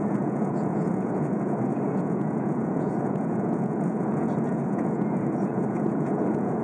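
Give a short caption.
Steady cabin noise of an Airbus A330-300 in flight, the engines and rushing airflow heard from a window seat by the wing as an even, unchanging roar.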